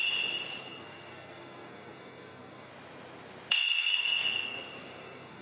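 Metal baseball bat hitting pitched balls twice, about four seconds apart. Each hit is a sharp crack with a high ringing ping that fades over about a second.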